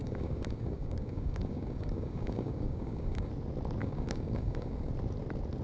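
Wind buffeting a phone's microphone: a steady low rumble, with scattered light clicks and one sharper click near the end.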